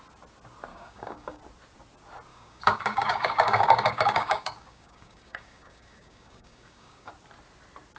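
Handling noise on a paper-covered work surface: a rustling, clattering burst about two seconds long, starting a few seconds in, as the painted rock is set down, with a few small taps before and after.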